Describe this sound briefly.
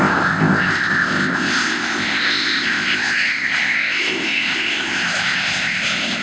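Motocross bike engines revving up and down repeatedly through the corners as the bikes race, with a steady high buzz of other bikes on the track underneath.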